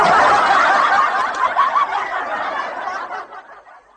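Several people laughing together, starting suddenly and fading away over about four seconds.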